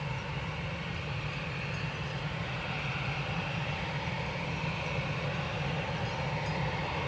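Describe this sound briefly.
Airbus A319-112's twin CFM56 jet engines running at taxi power as the airliner rolls slowly on the ground: a steady whine over a low rumble.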